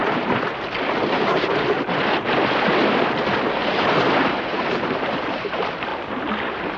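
Heavy splashing and churning water as a great white shark thrashes at the surface, a dense rushing wash that eases off near the end.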